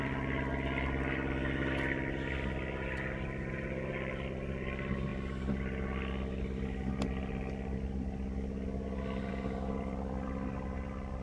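Boise Valley Railroad diesel locomotive's engine running steadily as the train passes, slowly growing fainter, with a few sharp clicks about one and a half, three and seven seconds in.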